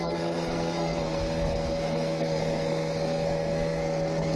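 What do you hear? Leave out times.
Vintage 50cc two-stroke moped engine running under way, heard from the rider's seat, its pitch rising and falling as the speed changes.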